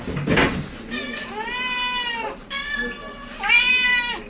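A thump right at the start, then a domestic cat meowing four times, the second meow long and drawn out and the last one the loudest. The cat is begging for food.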